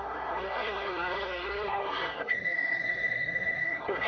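F-15 cockpit radio and intercom audio: a steady hiss with a faint, garbled radio voice in the first half, then a steady high-pitched tone that comes on about two and a half seconds in.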